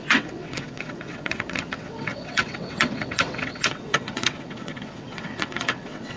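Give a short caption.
Scattered small metallic clicks and taps of a precision screwdriver working tiny screws out of a smartphone's back frame, with small parts and tools clinking on a metal tray.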